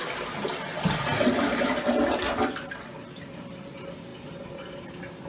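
TOTO toilet flushing, a rush of water that ends about three seconds in. The tank then refills, water running quietly and steadily from the spout of the hand-wash basin on top of the tank.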